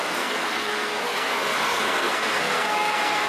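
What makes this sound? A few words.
vacuum cleaner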